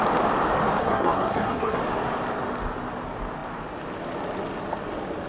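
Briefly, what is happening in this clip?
Volkswagen Touareg diesel SUV driving around a dirt lot: engine and tyre noise, with wind on the microphone.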